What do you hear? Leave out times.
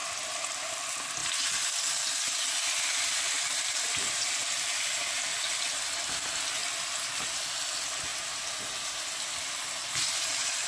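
Seasoned chicken pieces sizzling steadily in a hot frying pan.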